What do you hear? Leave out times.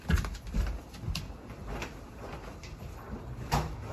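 Scattered light knocks and taps from a paintbrush working glue across a wooden board on a wooden table.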